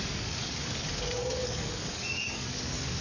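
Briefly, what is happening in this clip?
Steady street traffic noise of passing vehicles.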